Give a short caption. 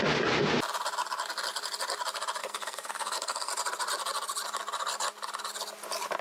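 A small chisel scraping dried glue off the glued-up wooden cutting board, a quick run of scratching strokes.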